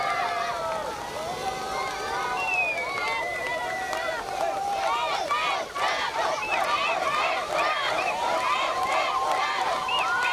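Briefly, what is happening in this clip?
A crowd of many people cheering and shouting at once as a trophy is held aloft.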